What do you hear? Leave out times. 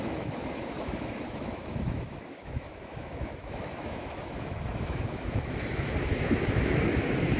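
Sea water washing against the shore below, with wind buffeting the microphone in a low gusty rumble.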